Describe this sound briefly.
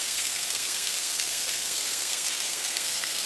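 Steady rain falling on trees, grass and wet ground.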